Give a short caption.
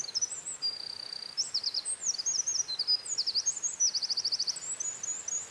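Eurasian wren singing loudly.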